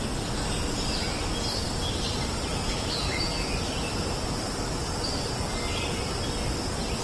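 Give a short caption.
Forest ambience: many short bird chirps scattered throughout over a steady high insect hum.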